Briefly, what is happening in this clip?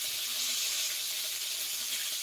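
Fish pieces frying in hot mustard oil in a kadai: a steady sizzle with fine crackling throughout.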